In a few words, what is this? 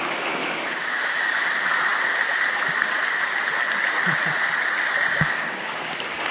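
waterfall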